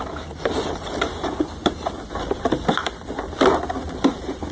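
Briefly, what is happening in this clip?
Clear plastic blister packaging and the cardboard box being handled: irregular crinkling, crackling and clicking of the plastic under the fingers, with a few louder bursts of crinkling.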